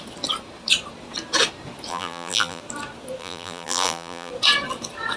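Close-up chewing and wet lip-smacking of a man eating fried fish with his fingers. Short, sharp smacks come about once a second, the loudest about three and a half seconds in, as his fingers go to his mouth.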